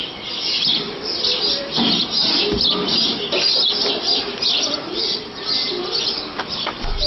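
Birds chirping: many short, high calls in quick succession. A low hum comes in near the end.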